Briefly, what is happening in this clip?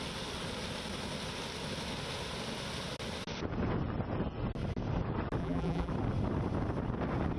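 Combine harvester running steadily, with wind on the microphone.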